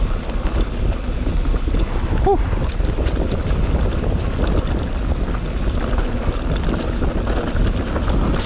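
Wind rushing over an action camera's microphone on a mountain bike ride, with a steady low rumble of tyres and the bike rattling over rough trail.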